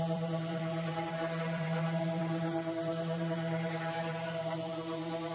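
Ridgid orbital sander running steadily with its round pad sanding across a wooden tabletop: a constant, even-pitched motor hum with the hiss of sandpaper on wood.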